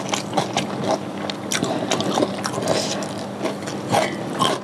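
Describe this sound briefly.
Close-miked eating sounds: chewing and smacking of fried cassava rice (nasi goreng tiwul) eaten by hand, with fingers scraping the grains from a stainless-steel bowl, a dense run of small clicks.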